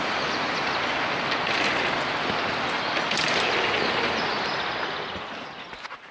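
Steady outdoor ambient hiss with a few faint clicks, fading out near the end.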